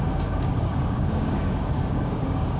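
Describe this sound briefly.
Steady running rumble inside a passenger train carriage moving at speed.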